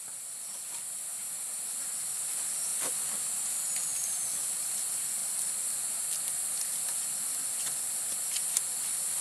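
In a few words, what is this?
insects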